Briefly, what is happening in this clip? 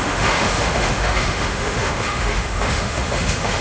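Steam train running along the rails, its wheels clicking rhythmically over the rail joints under a steady rushing noise.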